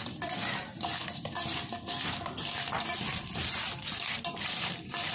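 Handful after handful of small raw khoira fish being mixed with turmeric and salt in a stainless steel bowl: wet fish slithering and scraping against the metal in quick, irregular strokes, with a faint ringing of the bowl.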